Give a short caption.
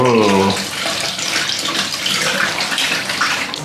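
Water poured from a glass wine bottle into the narrow plastic spout of a toilet cassette, rinsing the tank out.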